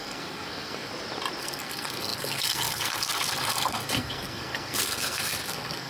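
Liquid poured from a plastic jug in a thin stream into a metal pot of paint, trickling for a couple of seconds from about two seconds in. A sharp knock follows, then a few lighter clatters.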